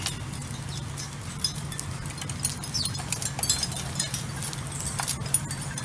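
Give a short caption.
House sparrows pecking at scattered birdseed on asphalt, an irregular ticking of beaks and seed husks with a few short, high chirps. A steady low hum runs underneath.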